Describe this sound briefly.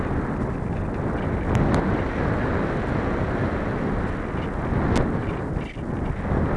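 Airflow buffeting the microphone of a camera riding on a light thermal glider in flight: a loud, steady rush of wind noise that surges and eases in gusts, with a few faint ticks.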